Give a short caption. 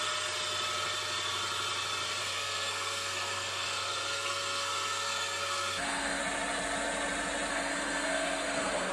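Wood lathe running steadily with a motor whine as it spins a small wooden tool handle.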